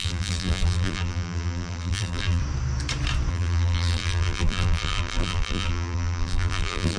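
Irregular clicks, taps and rattles of a 24-inch trials bike being ridden and hopped along a wooden deck, thickest in the middle of the stretch. Near the end comes a short, louder sound that falls in pitch.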